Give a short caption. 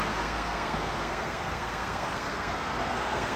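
Steady road traffic noise from passing cars.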